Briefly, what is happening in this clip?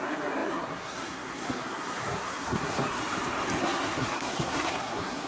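Airbus A380 four-engined airliner passing overhead.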